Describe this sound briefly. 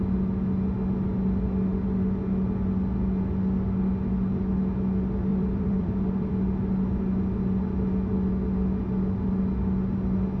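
Steady cabin hum of a CRJ-200 regional jet idling on the ground, its rear-mounted GE CF34 turbofans and air systems giving a constant low drone with a strong steady tone, heard from inside the cabin.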